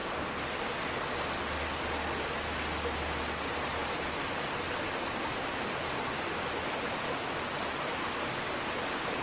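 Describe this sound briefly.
Aquarium water rushing and bubbling as a steady hiss, with a faint high whine held throughout.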